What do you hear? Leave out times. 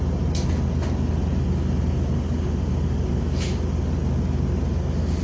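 Inside a New Flyer XN40 natural-gas city bus under way: a steady engine and drivetrain drone.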